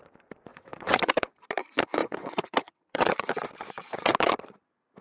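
Loud, distorted crackling and scraping from a camera's microphone being knocked and rubbed against a jacket as its wearer goes down. The sound comes in choppy bursts and cuts out to silence briefly a few times.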